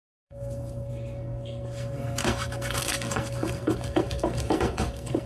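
Crispy roasted chicken skin crackling and tearing as a utensil cuts into the whole roast chickens: a string of sharp crunches, starting about two seconds in, with a short tearing rustle among them, over a steady electrical hum.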